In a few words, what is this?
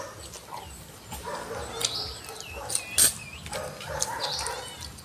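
rooster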